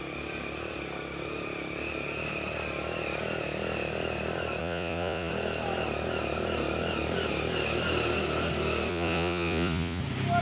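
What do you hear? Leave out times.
A motor engine running steadily and slowly getting louder.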